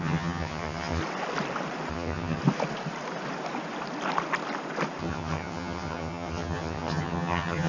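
Fast river water rushing and lapping against a moving canoe's hull, with many small splashes. Near the end, wind starts buffeting the microphone with a low rumble.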